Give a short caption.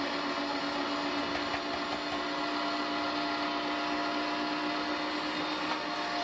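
Electric meat grinder running steadily as chunks of wild hog pork are pushed through it, a continuous motor hum and whine. Its pitch sags and shifts a few times as the meat loads the motor.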